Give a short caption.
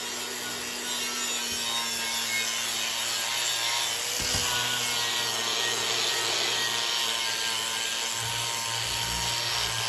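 Corded angle grinder with a flap disc grinding paint and rust off a curved steel sheet: a steady motor whine over a harsh rasp. There is a brief quiet gap early on.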